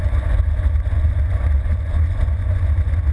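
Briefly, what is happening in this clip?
Wind rushing over the microphone of a handlebar-mounted camera on a road bike rolling downhill at speed: a steady, loud, deep rumble with no breaks.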